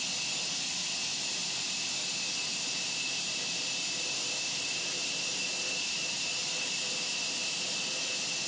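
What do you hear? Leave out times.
Band sawmill cutting through a walnut log: the blade and motor run at a steady high whine over a loud, even hiss of cutting.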